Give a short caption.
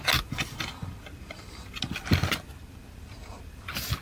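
Small hard-plastic clicks and rattles from handling a 1/24 scale RC crawler while its bungee winch cord and body are fitted.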